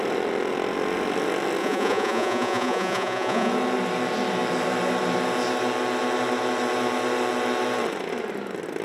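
Model aircraft two-stroke engine running. About two seconds in it revs up quickly to a steady, high-pitched full-throttle scream, then cuts off abruptly about eight seconds in, leaving quieter engine noise.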